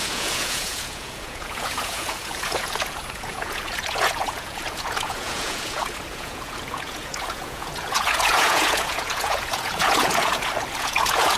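Sea water splashing: a sudden splash at the start, then ongoing splashing with louder swells in the second half.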